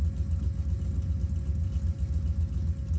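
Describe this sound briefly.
Car engine idling steadily through open exhaust pipes, heard right at the tailpipes: a loud, deep, even rumble that does not rev.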